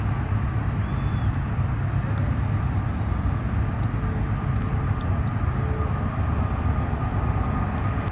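Distant turbofan engines of an Airbus A300-600ST Beluga on final approach: a steady low rumble with a faint steady whine above it. A brief knock near the end.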